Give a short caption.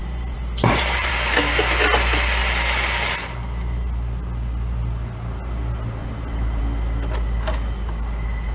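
Jeweller's gas torch being lit: a couple of small clicks.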